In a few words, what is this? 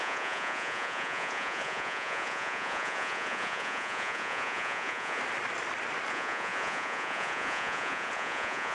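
audience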